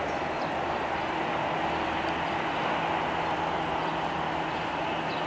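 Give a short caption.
Boeing 737-800's CFM56 turbofan engines running at idle thrust while the airliner taxis: a steady rushing noise with a faint constant whine in it.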